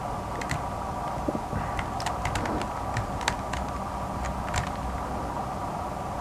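A 3x3 Rubik's cube's layers being turned by hand, giving faint, sparse plastic clicks. A quick run of four clicks comes about two seconds in, and single clicks follow near three and a half and five seconds, over a faint steady hum.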